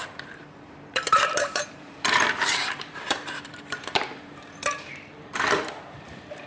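Ice scooped from a steel ice bucket and dropped into a metal cocktail shaker tin: a series of sharp clattering rattles, about six in all, spread over several seconds.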